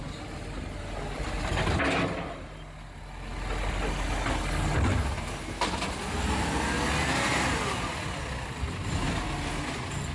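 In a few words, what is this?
garbage truck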